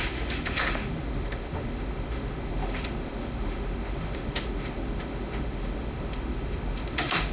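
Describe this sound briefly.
A few light clicks and taps from hands working a 1980 C3 Corvette's power door lock switch and its wiring connector.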